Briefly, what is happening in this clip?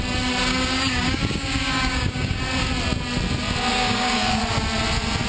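Mini hexacopter drone's electric motors and propellers whining steadily, heard close on its onboard camera, with wind noise.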